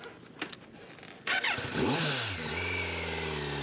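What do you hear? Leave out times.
Kawasaki Z900 inline-four motorcycle engine pulling away.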